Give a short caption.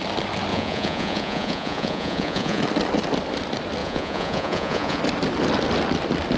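LEGO train rattling along plastic track, heard up close from a camera riding on the train.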